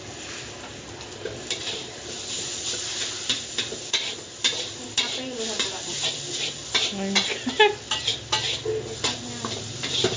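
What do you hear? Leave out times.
Metal spatula scraping and tapping against a metal wok in quick, irregular strokes as fried rice is stir-fried, over a steady sizzle of frying.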